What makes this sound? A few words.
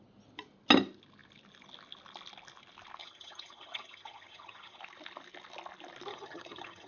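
water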